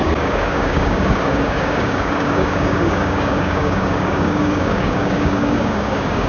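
Wind on the microphone over a steady outdoor hiss by the water, with a faint steady hum in the middle.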